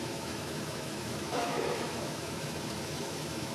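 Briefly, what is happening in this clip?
Food sizzling as it fries, with a few sharp knocks of kitchen utensils.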